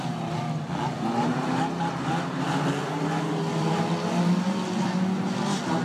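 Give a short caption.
Several banger racing cars' engines running and revving round an oval track, their overlapping engine notes rising and falling without a break.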